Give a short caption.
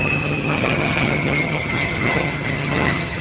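A-10 Warthog jet passing low overhead, its two rear-mounted TF34 turbofan engines making a steady rush with a high whine that slowly falls in pitch as it goes by.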